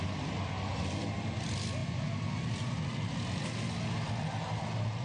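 Several minivan engines running and revving together as the demolition-derby vans drive around a dirt arena, a dense steady rumble.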